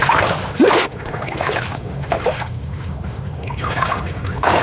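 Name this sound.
water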